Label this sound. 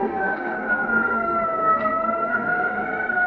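siren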